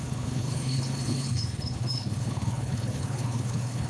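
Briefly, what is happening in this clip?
Honda motorcycle engine of a tricycle (motorcycle with sidecar) running steadily while under way, heard from the sidecar as a continuous low hum with road noise.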